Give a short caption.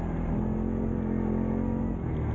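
CFMoto 500 ATV's single-cylinder engine running while riding, its speed rising and falling.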